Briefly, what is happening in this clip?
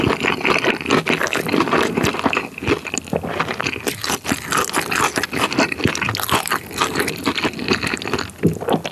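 Close-miked chewing of a piece of potato-crusted hot dog soaked in spicy tteokbokki sauce.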